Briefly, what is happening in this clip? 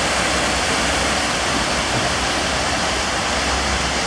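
Steady rush of a large pump-fed artificial waterfall.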